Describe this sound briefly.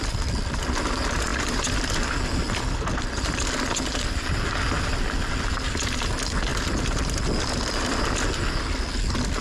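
Wind rushing over the action-camera microphone at riding speed, with mountain bike tyres rolling on packed dirt and gravel and sharp rattles and knocks from the bike over bumps.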